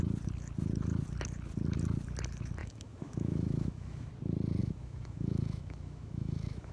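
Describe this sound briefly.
Old orange tabby cat purring right at the microphone.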